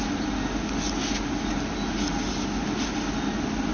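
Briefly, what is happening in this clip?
Steady low background hum with faint, irregular soft clicks from a crochet hook working yarn.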